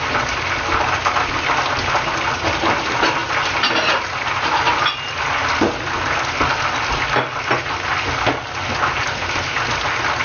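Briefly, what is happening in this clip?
Karaage chicken pieces deep-frying in hot oil.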